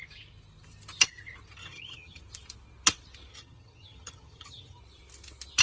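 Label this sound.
pickaxe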